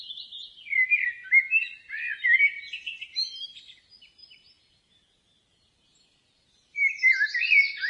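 Songbird singing: a rapid, warbling phrase of chirps, then a pause of about three seconds, then another phrase near the end.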